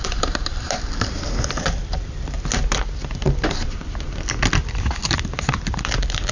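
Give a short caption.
Adhesive strips being peeled and pulled off a smartphone battery: irregular crackling and tearing, with many small sharp clicks.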